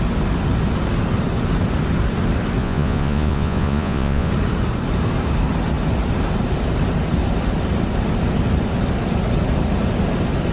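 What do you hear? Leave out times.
Propeller-driven piston aircraft engine running steadily in flight, a dense rumble with a fast pulse.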